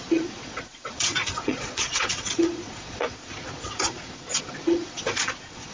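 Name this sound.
ticking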